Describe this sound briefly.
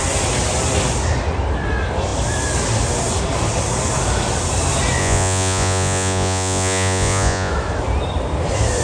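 Outdoor ambience: a steady hiss with a low, buffeting rumble of wind on the microphone. Faint chirps of small birds come through now and then.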